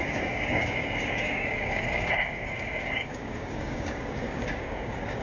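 Tower crane machinery heard from inside the operator's cab while he works the joystick controls: a steady rumbling with a high whine that cuts off a little over two and a half seconds in.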